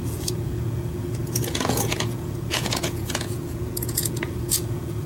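Lock pick and tension wrench working in a Schlage deadbolt's pin-tumbler cylinder: small metallic clicks and scrapes at irregular intervals, over a steady faint hum.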